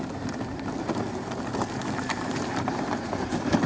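Kids' 12-volt battery-powered ride-on ATV driving over bumpy grass and dirt, its plastic wheels and body clattering with irregular knocks, slowly getting louder as it comes closer.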